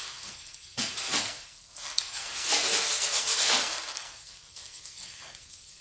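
A cloth bag of feeder worms being emptied into a plastic tub: the bag and crumpled newspaper rustle, and bran bedding spills into the tub. The sound comes in three rustling bursts, the loudest about three seconds in, then fades.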